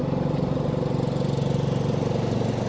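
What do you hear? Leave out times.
A steady engine running off-screen.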